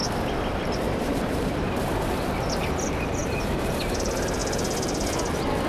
ambience of the galleria, tourists, a chirping bird i couldn locate, could be coming from a speaker
Milan, Italy